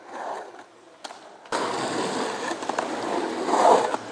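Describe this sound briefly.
Skateboard wheels rolling on a concrete bowl in two long runs, broken by short clacks and knocks of the board. The sound cuts off abruptly between edited clips.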